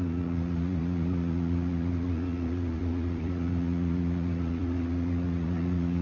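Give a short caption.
Cabin drone of a DHC-6-300 Twin Otter's two turboprop engines and propellers in flight.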